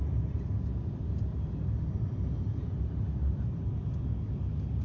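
Steady low drone inside the cabin of an ATR turboprop airliner descending to land: engines, propellers and airflow.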